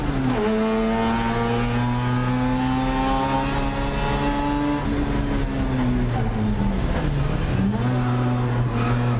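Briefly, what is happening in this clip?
1982 Mazda RX-7's 13B rotary engine at race pace, heard from inside the cabin.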